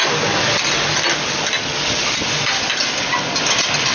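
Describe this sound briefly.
Yakisoba noodles and cabbage sizzling on a hot flat-top griddle as a metal spatula turns and tosses them. Frequent sharp scrapes and clicks of the steel spatula on the griddle run over a steady frying hiss.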